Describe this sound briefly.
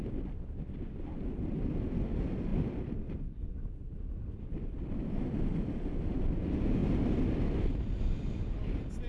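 Wind buffeting an action camera's microphone in paraglider flight.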